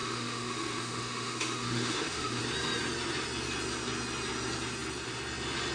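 Electric stand mixer running steadily at one speed, its beaters mixing yeast into the malassada batter.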